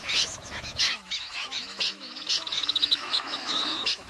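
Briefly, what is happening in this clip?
Common snipe calling: a dense, rapid run of short, sharp notes from several birds, with faint steady low tones underneath.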